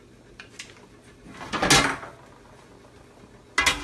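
Cooking utensils against a metal wok: a wooden spoon stirring and scraping, with one loud scrape about two seconds in, then a perforated metal cover clattering down onto the wok near the end.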